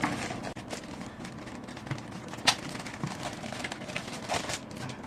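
Thin plastic wrapping bag rustling and crinkling softly as a router is slid out of it by hand, with one sharp tick about two and a half seconds in.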